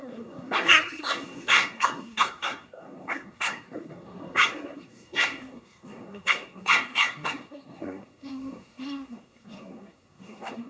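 Two Lhasa Apso dogs play-fighting, growling with repeated short, sharp barks.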